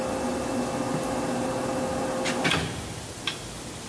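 A Clausing Metosa C1440S engine lathe's spindle and headstock gearing running at a moderate speed with a steady, fairly quiet hum. About two-thirds of the way through there is a click, and the running sound drops away.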